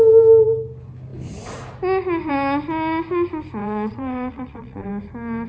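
A girl humming a short tune with her mouth closed while she works: one long held note at the start, a breath, then a string of short notes stepping up and down.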